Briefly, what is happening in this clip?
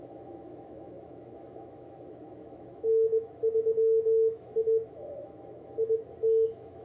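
Icom IC-7610 transceiver receiving a Morse code (CW) station.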